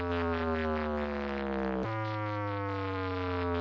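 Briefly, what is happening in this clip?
DJ sound-system speaker stack playing a test sound of a falling tone over heavy bass. The tone glides steadily down in pitch.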